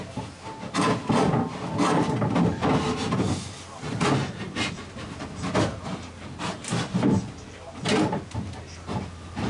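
A long wooden strip knocking and scraping against the top edge of a plywood canoe hull as it is shifted into place: irregular wooden knocks and rubs, a dozen or so, some sharp.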